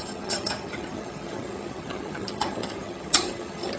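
A few light, irregular metallic clicks as small screws are fitted by hand into the retaining piece of a Cowboy CB3200 leather sewing machine's rotary hook, the sharpest near the end, over a faint steady hum.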